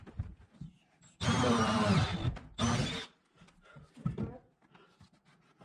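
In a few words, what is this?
power drill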